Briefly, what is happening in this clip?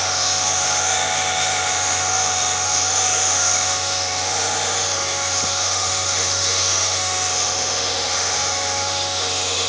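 Small engine of a backpack power sprayer running steadily at constant speed, driving the sprayer while it delivers a continuous mist from the lance.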